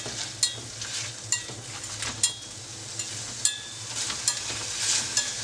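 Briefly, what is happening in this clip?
Konjac cubes sizzling in a stainless steel saucepan as the soy-based simmering liquid boils down to a glaze, the last stage of the reduction.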